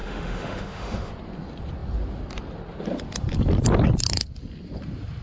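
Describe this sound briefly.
Wind rumbling on the camera microphone.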